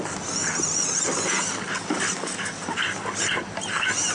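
Dogs giving short, high cries and whines, fairly faint.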